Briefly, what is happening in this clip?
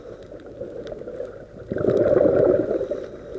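A scuba diver's breathing through the regulator, heard underwater.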